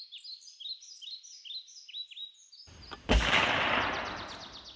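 Songbirds chirping in quick, repeated falling calls, then a single loud shot about three seconds in that dies away in a long fading echo.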